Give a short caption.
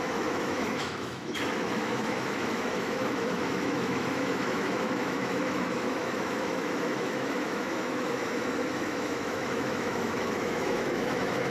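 Electric bumper cars running on a concrete floor: a steady rolling rumble with motor hum.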